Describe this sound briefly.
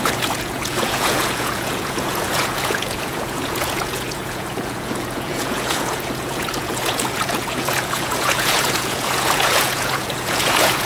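Steady low drone of ship engines from the passing container ship and her tug, under a rushing wash of water and wind that swells several times.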